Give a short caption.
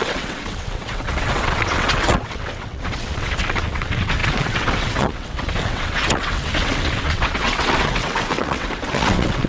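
Mountain bike riding fast down a dirt and leaf-litter forest trail, heard from a camera on the rider: a steady rumble of wind buffeting the microphone and tyres on the ground, with a few sharp knocks as the bike hits roots and bumps.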